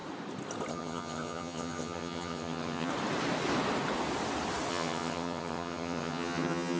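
Steady rushing sound of sea water, swelling slightly near the end.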